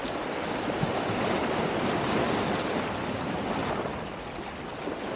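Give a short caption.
Ocean surf washing up a beach: a steady rush of breaking water.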